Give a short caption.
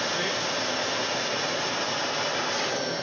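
Vacuum sack lifter's suction unit running with a loud, steady rush of air while its suction pad holds a sack of carrots.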